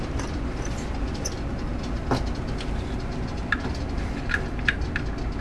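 A steady low rumble with a few short, sharp plastic clicks and taps scattered through it, from hands refitting wiring-harness connectors and fuse-box parts in the engine bay.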